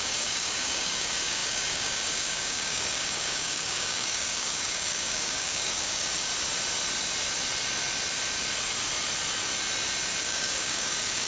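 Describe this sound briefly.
DIY CNC machine milling a pocket into a wooden board: the spindle and end mill cutting, over the steady rush of a dust-extraction vacuum nozzle at the cut. A loud, continuous hiss with a few faint steady high tones in it.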